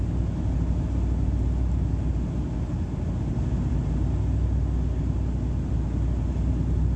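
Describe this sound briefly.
Vehicle driving on a snow-covered road, heard from inside the cabin: a steady rumble of engine and tyres.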